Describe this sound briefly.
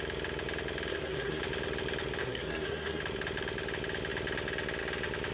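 Small Chinese 168F single-cylinder, air-cooled diesel engine running steadily on its break-in run, with an even pulse from the firing strokes.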